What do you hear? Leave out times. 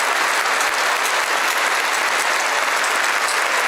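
Large audience applauding steadily and at length, a dense even clapping that holds its level throughout.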